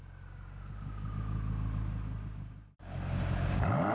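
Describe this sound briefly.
BMW M5 F90's twin-turbo V8 through an Akrapovic exhaust, revved hard again and again: the pitch sweeps up and falls back with sharp crackles and pops between revs.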